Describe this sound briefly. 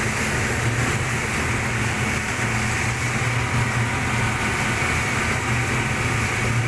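Outboard engine of a rigid inflatable rescue boat running steadily at speed, with a constant low hum under the rush of churning wake water and wind.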